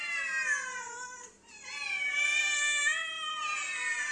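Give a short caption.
A group of domestic cats meowing at once, several overlapping calls almost without a break, with a few short pauses.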